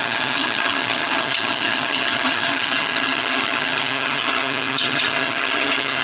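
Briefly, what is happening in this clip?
Electric meat grinder running steadily with a constant motor hum, grinding yellow candies through its cutting plate into crumbs, with faint crunching ticks over the hum.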